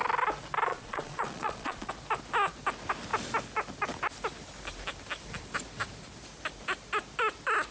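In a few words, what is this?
puppy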